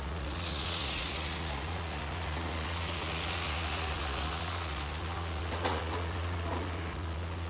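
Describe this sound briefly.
Steady low machine hum over a faint hiss.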